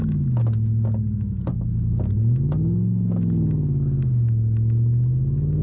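Snowmobile's two-stroke engine running under way, its revs sagging and climbing again twice as the throttle is eased and reapplied, with scattered sharp clicks over it.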